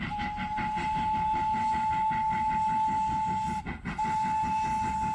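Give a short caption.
Steam locomotive working a passenger train: rapid, even exhaust chuffs with the rumble and clatter of wheels on rail, growing louder as it approaches.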